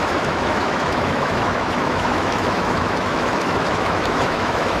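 River current flowing steadily: an even rush of moving water.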